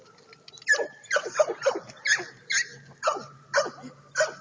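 Dog giving a run of about nine short, high barks or yips, roughly two a second, each dropping in pitch, starting about a second in.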